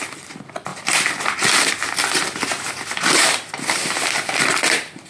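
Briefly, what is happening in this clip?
Packing tape and paper wrapping being peeled and torn off a cardboard parcel: crinkling rustle broken by several short rips.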